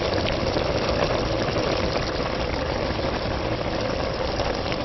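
Egusi soup bubbling in the pot as it steams, a steady dense crackle of small pops.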